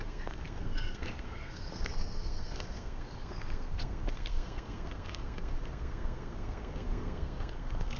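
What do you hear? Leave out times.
Open-air park ambience.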